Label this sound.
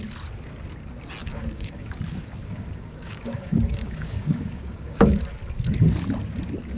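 canoe paddle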